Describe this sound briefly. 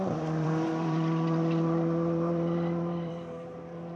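A rally car going by at speed.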